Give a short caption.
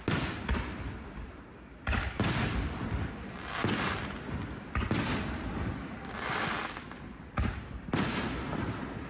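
Aerial firework shells bursting.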